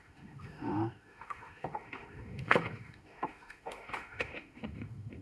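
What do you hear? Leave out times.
Small boat on open water: faint water lapping against the hull, broken by scattered sharp clicks and knocks of fishing gear being handled.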